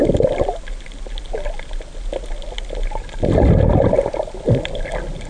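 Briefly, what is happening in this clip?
Muffled underwater water noise heard through an underwater camera, with irregular gurgling swells.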